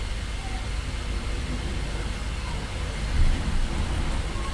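Steady hiss with a low rumble underneath: background noise picked up by the recording microphone. There is a brief low bump about three and a half seconds in.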